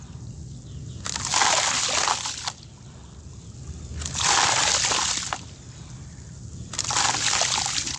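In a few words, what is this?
crumbling mud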